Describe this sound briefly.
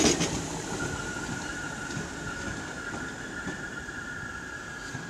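ScotRail electric multiple units running over station pointwork, wheels clacking in a quick uneven rhythm.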